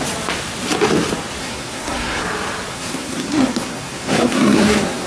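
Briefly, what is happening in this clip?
Sneakers and a cardboard shoebox being handled and moved on a table: a few light knocks and taps.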